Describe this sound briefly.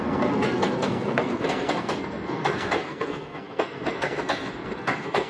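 A diesel locomotive passes close by hauling a passenger train.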